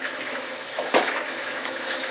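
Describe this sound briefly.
Plastic toy cars knocking and clattering on a wooden table.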